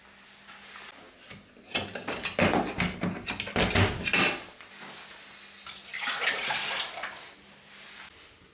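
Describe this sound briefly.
Drip coffee maker being set up and run: knocks and clinks of the glass carafe and plastic parts being handled, water sounds.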